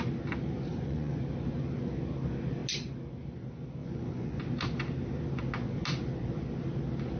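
A small precision screwdriver working a screw out of a laptop's metal screen-hinge bracket: a few scattered light clicks and ticks, with one sharp, loud click about two and a half seconds in. A steady low hum runs underneath.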